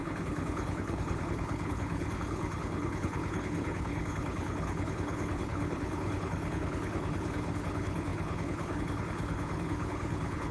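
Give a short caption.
Small household rice-milling machine running steadily under load while milling paddy fed from its hopper: an even, unchanging machine hum.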